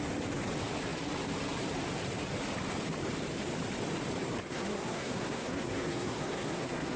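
A rocky mountain stream rushing and cascading over boulders close to the microphone, a steady loud rush of water that dips briefly once about halfway through.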